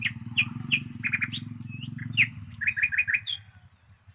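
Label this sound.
bird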